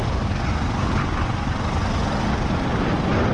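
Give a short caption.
Racing kart engine running hard at speed, heard from a camera mounted on the kart, mixed with heavy wind noise.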